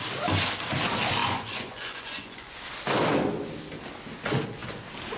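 Plastic foam wrap and cardboard packaging rustling and crinkling as it is pulled out of a box around steel cabinet panels, with a few knocks, the loudest burst about two and a half seconds in.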